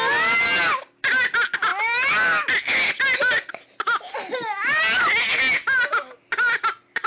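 Baby laughing: two long, high squealing laughs, one near the start and one about two-thirds in, between runs of quick short chuckles.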